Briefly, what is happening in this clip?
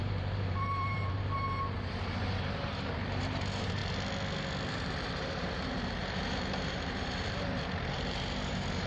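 A 2011 Bobcat S185 skid steer's Kubota 2.6 L four-cylinder diesel runs steadily.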